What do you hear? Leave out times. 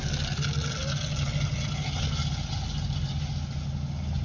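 Steady low rumble like a motor vehicle engine running nearby.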